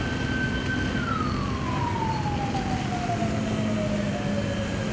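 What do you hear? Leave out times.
Steady traffic noise of vehicles moving through a flooded street.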